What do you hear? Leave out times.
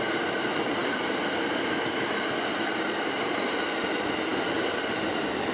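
A construction train hauled by a Class 232 diesel locomotive passing at speed.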